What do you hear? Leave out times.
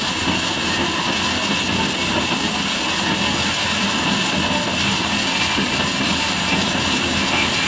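Horizontal band sawmill running, a steady hissing noise with no break.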